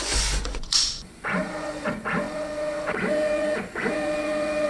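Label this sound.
CNC machine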